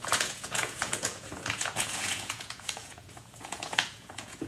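Plastic vacuum-sealer bag of flour crinkling under the hands as it is handled and smoothed flat, a string of irregular crackles that eases off about three seconds in before picking up again.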